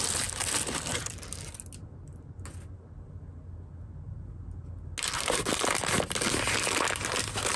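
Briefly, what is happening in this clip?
Plastic L.O.L. Surprise Mini Sweets blind-bag packet crinkling and being torn open by hand.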